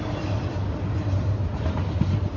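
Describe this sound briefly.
Freight train cars rolling past: a steady rumble of steel wheels on rail, with clusters of clicks as the wheels cross rail joints and a thin, steady wheel squeal underneath.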